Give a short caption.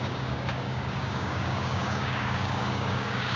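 Radial piston engines of Douglas C-47/DC-3 Dakotas running as the twin-engined aircraft roll past on grass one after another: a loud, steady low drone with propeller noise.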